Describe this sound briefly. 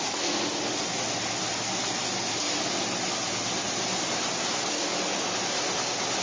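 Automatic wide-panel sanding machine running, its motors, spinning sanding heads and brush rollers and dust extraction making a loud, steady whir with a low hum.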